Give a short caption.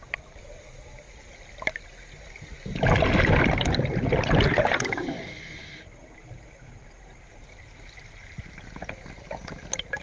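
Underwater scuba breathing.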